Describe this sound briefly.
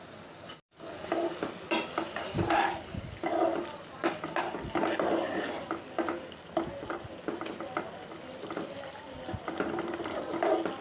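A white slotted spatula stirring and scraping chicken masala in a nonstick pan, the thick gravy sizzling underneath.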